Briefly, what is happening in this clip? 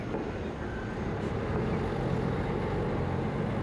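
City buses and a tram running through a busy junction.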